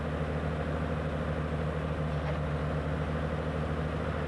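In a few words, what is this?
diesel engine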